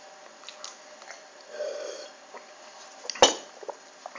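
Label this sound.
cutlery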